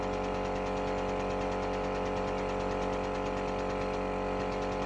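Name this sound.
hydraulic pump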